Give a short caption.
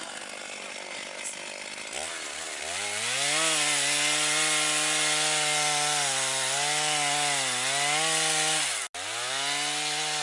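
1987 Husqvarna 50 Special two-stroke chainsaw revved up from a steady run to full throttle and cutting into a tree trunk, its pitch dipping and recovering several times as the chain bites under load. It eases off briefly, revs and cuts again.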